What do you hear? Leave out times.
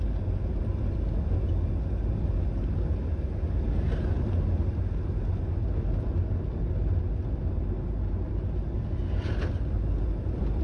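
Vehicle driving along a rough road: a steady heavy low rumble of road and wind noise.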